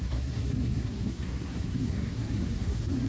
Soundscapes > Nature
STORM-Samsung Galaxy Smartphone Thunderstorm, Heavy Rain, Distant Booming Thunder Roll Nicholas Judy TDC
A thunderstorm with heavy rain and distant booming rolls.
distant, rain, boom, roll, thunderstorm, Phone-recording, heavy